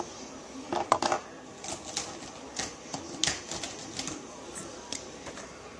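Irregular light clicks and short scratchy taps close to the microphone, loudest in a quick cluster about half a second in: a marker and a sheet of drawing paper being handled while colouring a drawing.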